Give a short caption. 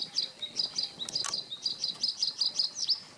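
Male bluethroat singing: two long phrases of quick, repeated high notes.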